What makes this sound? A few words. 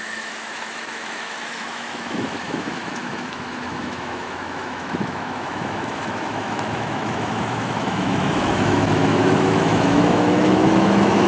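fire truck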